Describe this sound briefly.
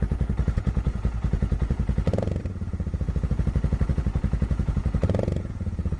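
Suzuki DR650 single-cylinder four-stroke engine with an FMF Powercore exhaust, revved on the stand.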